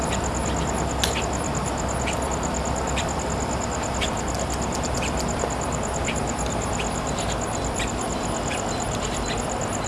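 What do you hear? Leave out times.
Insects buzzing steadily at a high pitch with a fast pulsing, and a quicker repeating chirp beneath, over a low steady rumble. A few sharp clicks.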